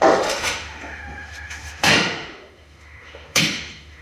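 Three sharp knocks about a second and a half apart, each fading quickly.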